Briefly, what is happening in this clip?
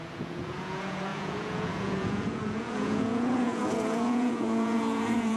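Jokkis race cars' engines running hard on a gravel track, the pitch climbing and falling as cars rev through the corner and pass.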